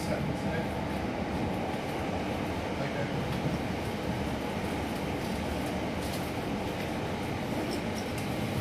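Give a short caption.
Cabin running noise of a London Overground Class 378 Electrostar electric multiple unit in motion: a steady low rumble of the wheels on the track, with occasional light clicks.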